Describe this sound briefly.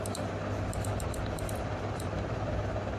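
Computer mouse clicking, single clicks and quick clusters of clicks, over a steady low hum.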